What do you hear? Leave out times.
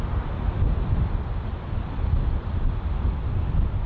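Wind buffeting the microphone with a steady low rumble, over a wash of jet aircraft noise.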